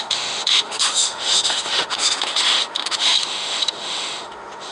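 Handling noise on a GoPro camera: irregular scraping, scratching and clicks as fingers grip and move it close to a face.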